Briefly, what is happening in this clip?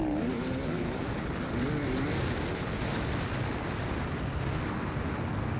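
KTM 250 EXC TPI two-stroke dirt bike engine revving up and down as it is ridden hard around a motocross track, with wind rushing over the helmet-mounted microphone.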